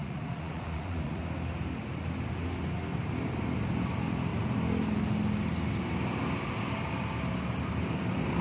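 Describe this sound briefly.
Road traffic in a jam: vehicle engines running in slow, congested street traffic, a steady rumble with no single vehicle standing out.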